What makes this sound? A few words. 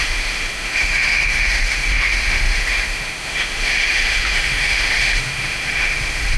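skis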